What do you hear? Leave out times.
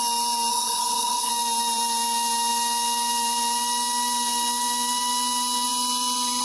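Handheld high-speed rotary tool running at a steady, even whine while grinding the pin off a black motorcycle handlebar part, because the new bars have no hole for that pin.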